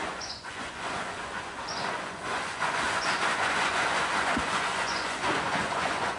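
Large plastic tarpaulin rustling and crackling as it is spread and slid over a horse's back, with a couple of soft knocks about halfway through.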